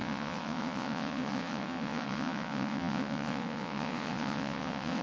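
Electric blower of an inflatable bounce house running with a steady, even rushing noise.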